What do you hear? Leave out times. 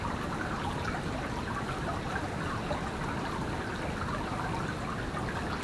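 A small creek trickling over stones: a faint, steady sound of running water.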